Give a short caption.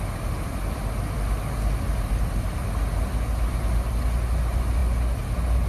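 Shallow stream water running and splashing over flat stones in a steady rush.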